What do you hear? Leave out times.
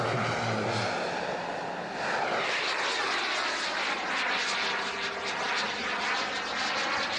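Turbine engine of an Elite Aerosports Picaro model jet flying past, a jet rush that sweeps in pitch as it passes.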